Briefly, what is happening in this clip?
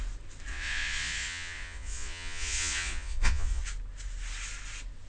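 Sheets of drawing paper being shifted on a desk: a few short scraping rustles.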